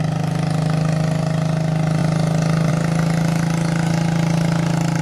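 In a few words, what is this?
engine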